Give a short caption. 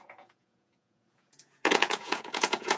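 Short rusty steel bars clanking against one another and the steel workbench as they are handled and laid down.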